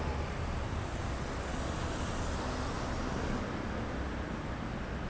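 Steady street traffic noise: cars and motorbikes driving past on a city road.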